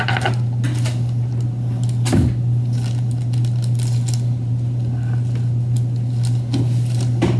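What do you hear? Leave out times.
Table knife cutting and scraping through soft dough on parchment paper against a countertop: irregular scrapes and small clicks.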